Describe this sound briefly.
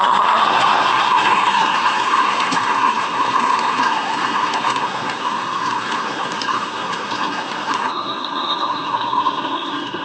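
Sound-fitted Bachmann OO-gauge class 20 model diesel, its speaker playing the English Electric engine sound file, with the model wagons' wheels clicking over the track as the train passes and fades away.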